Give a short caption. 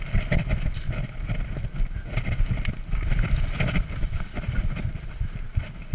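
Mountain bike riding fast down a rocky dirt singletrack: tyres rolling and crunching over stones and roots, with the bike clattering and rattling over the bumps throughout, over a steady rumble of wind on the microphone.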